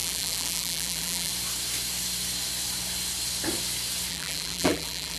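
Kitchen tap running into a sink during hand washing, a steady hiss of water. Two light knocks come about three and a half and four and a half seconds in, and a louder knock just before the end.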